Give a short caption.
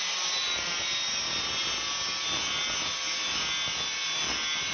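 A 4-inch Makita angle grinder with a worn sanding disc runs at full speed against a cast iron skillet, grinding down the rough casting texture, with a steady whine over the rasp of the disc on the iron.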